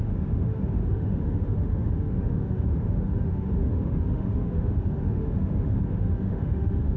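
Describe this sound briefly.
Steady road noise heard inside a moving car's cabin: a low, even rumble of the tyres and car on the road.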